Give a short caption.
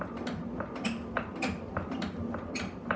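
Pottery kick wheel turning slowly to twist a nylon line.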